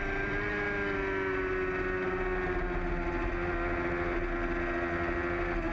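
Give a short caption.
A 2008 Yamaha R6's inline-four engine at racing speed, heard from an onboard camera over steady wind rush.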